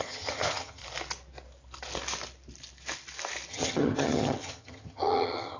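Thin plastic bag crinkling as it is pulled open by hand, then a sharp thump about three and a half seconds in as a plastic slime tub drops out onto a wooden table.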